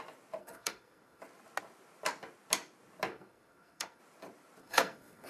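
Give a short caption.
Aluminium tubing and push-button fittings of a dog wheelchair frame being handled and adjusted.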